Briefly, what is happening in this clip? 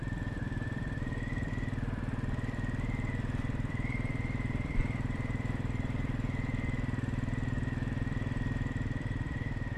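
Royal Enfield Classic 500's single-cylinder engine running under way.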